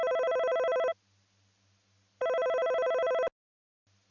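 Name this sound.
telephone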